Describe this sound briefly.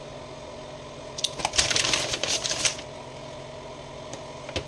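Plastic food packaging crinkling and rustling in short bursts, over a steady hum.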